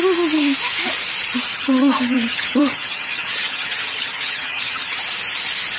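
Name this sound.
baby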